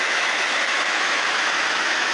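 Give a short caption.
Waterfall with its water rushing steadily.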